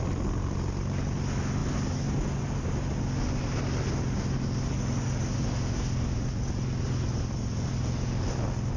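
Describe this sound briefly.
Cruiser motorcycle engine running steadily at highway speed, heard from the rider's seat, with wind and road noise rushing over the microphone.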